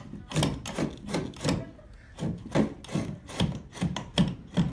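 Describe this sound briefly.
Clog maker's hinged stock knife shaving a wooden clog blank by hand.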